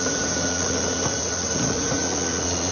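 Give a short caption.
Electric caravan motor mover driving the trailer's wheels.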